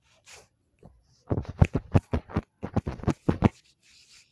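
Handling noise: an irregular run of rustles and bumps against the microphone, then a short hiss near the end.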